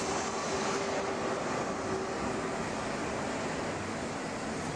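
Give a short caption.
TOS MCSK 8 vertical turning lathe (carousel lathe) running: a steady mechanical rumble with a whine that swells and fades a few times.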